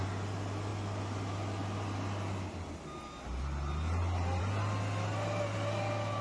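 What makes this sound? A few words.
wheel loader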